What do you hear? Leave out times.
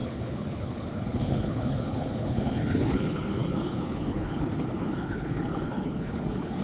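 Hand-held gas torch burning with a steady rushing flame, played over earth-filled polypropylene sacks to burn off the sack fabric.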